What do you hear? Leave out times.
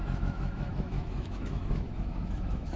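Two-wheel walking tractor's engine running steadily as it hauls a trailer loaded with harvest sacks along a dirt track.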